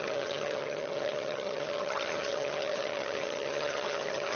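Water rushing and splashing along the hull of a catamaran under way, over a steady hum.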